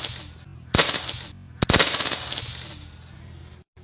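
A homemade wooden six-round pistol firing: a sharp bang at the start, another about a second in, and a quick double bang just before two seconds, each trailing off over about half a second.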